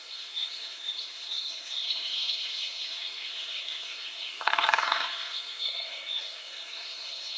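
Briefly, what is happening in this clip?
Great spotted woodpecker drumming on a dead tree.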